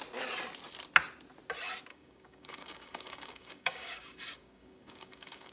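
A kitchen knife scraping chopped vegetables across a wooden cutting board while they are scooped into a plastic zip-top bag, in short rasping strokes. A sharp knock comes about half a second in, with lighter ticks after it.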